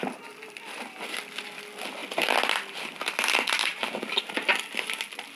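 Plastic bubble wrap crinkling and crackling as hands pull it open from around a product, in irregular bursts, loudest about two and a half and three and a half seconds in.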